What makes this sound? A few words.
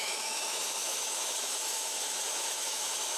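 belt sander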